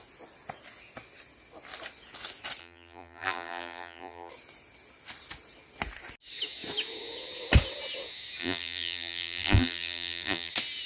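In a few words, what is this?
chicken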